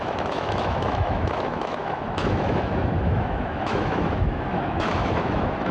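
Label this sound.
gunfire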